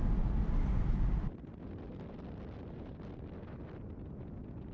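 Steady rush of wind and tyre noise from a car driving on a paved road. About one and a half seconds in it drops suddenly to a quieter, duller rush.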